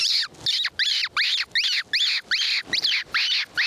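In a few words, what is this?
fox caller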